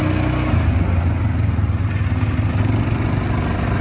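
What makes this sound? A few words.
ATV engine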